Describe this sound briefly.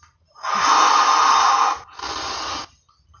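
A man's heavy, gasping breathing while doing push-ups.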